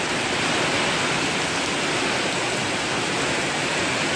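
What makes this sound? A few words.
rain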